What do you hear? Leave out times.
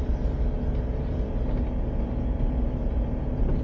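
A Mitsubishi's engine and tyre noise heard from inside the cab while driving. It starts as a steady low engine hum.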